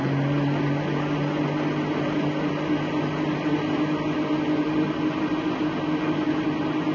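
Electric countertop blender switched on and running steadily as it churns milk and mango pieces; its motor hum rises briefly in pitch as it spins up, then holds.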